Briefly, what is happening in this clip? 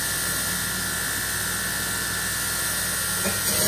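Homemade 2x72 belt grinder running with a steady motor hum.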